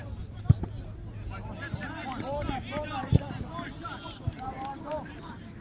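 Players' voices calling out across a soccer field, with sharp thumps of a soccer ball being kicked, about half a second in and again in the middle, the second the loudest.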